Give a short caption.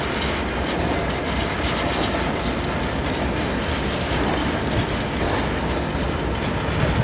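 Diesel locomotive hauling empty flat wagons slowly past, the wheels clattering over the rails.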